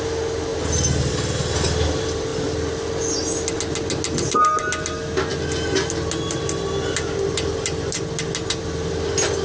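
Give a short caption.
Steel pliers clicking and scraping against a split pin and the slotted axle nut of a truck's front wheel hub as the pin is worked out.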